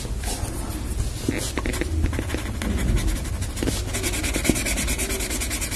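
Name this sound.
blending stump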